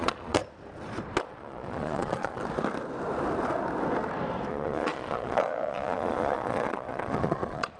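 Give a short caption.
Skateboard wheels rolling loudly over rough concrete, a continuous gritty roll broken by several sharp clacks of the board's tail and wheels hitting the ground.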